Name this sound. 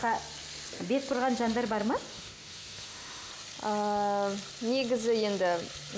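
frying pan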